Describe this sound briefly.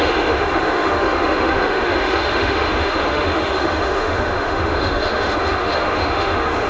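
Tu-22M3's NK-25 jet engines running on the ground.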